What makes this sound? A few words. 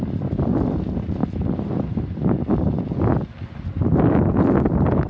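wind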